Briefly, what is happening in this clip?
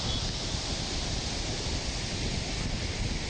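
Tapi River water rushing over a weir and churning into white water below it: a steady, loud rush, with wind buffeting the microphone.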